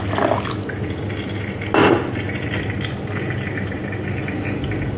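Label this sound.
pouring liquid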